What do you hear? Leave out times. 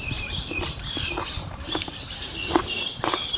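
Birds chirping faintly in the background, with scattered soft clicks and crunches of eating and spoon-on-bowl contact.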